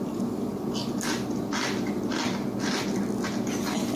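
A man chewing a mouthful of crunchy-crusted cornbread: crisp crunching chews, roughly two a second from about a second in, a chomping like horses on their feed.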